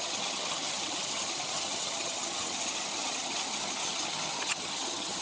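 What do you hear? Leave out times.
Steady rushing and splashing of a small mountain waterfall, its thin streams falling down a rock face and running over boulders below. The sound is an even, hissy wash with no change in strength.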